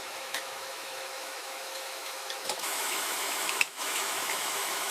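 Minced beef with chili and parsley sizzling in a hot frying pan: a steady hiss that gets louder about three seconds in, with a few faint clicks.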